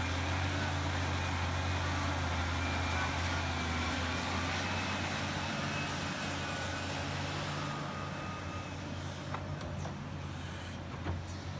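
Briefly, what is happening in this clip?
Liebherr 984 hydraulic mining excavator's diesel engine and hydraulics running under load as it digs, swings and dumps into a truck.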